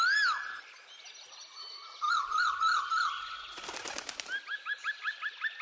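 A sequence of bird calls: a loud whistle that rises and falls at the start, a warbling trill a little over two seconds in, a short rapid rattle of clicks around four seconds, then a quick run of rising chirps, about six a second.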